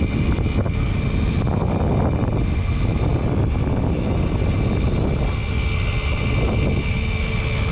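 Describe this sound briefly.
Babetta 210 moped's 50 cc two-stroke single-cylinder engine running at a steady pitch while riding, with wind rushing over the microphone.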